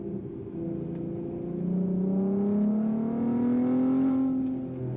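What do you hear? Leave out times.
Volkswagen Golf R32's VR6 engine through its new 3-inch exhaust with a replacement muffler, heard from inside the cabin while driving.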